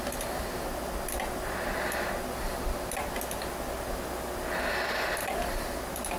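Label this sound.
computer mouse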